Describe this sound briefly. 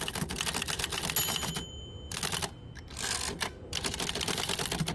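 1949 Adler Favorit 2 thrust-action manual typewriter typed on steadily: a rapid run of key strikes and typebar clacks broken by short pauses.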